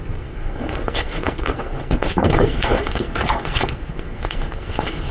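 A picture book being handled and its page turned: soft paper rustling with light taps and clicks, busiest about one and a half to three and a half seconds in.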